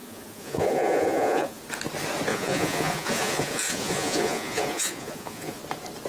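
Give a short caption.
Utility knife blade scraping and prying at the metal lid of an Inverto satellite LNB housing, lifting its covering: irregular short scrapes and sharp clicks of the blade against the metal.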